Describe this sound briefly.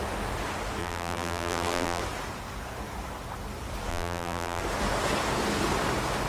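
Ocean surf.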